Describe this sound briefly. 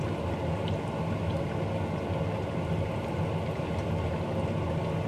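Chicken fritter batter deep-frying in a wok of hot oil.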